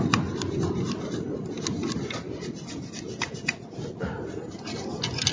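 Long-handled sand scoop digging into beach sand: a steady scraping hiss of sand with scattered sharp clicks, and a brighter, louder rattle near the end.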